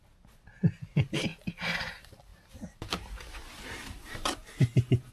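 A man's soft chuckles in short breathy bursts, a few about half a second in and a quick run near the end, with rustling in between as a hand rubs a dog's fur.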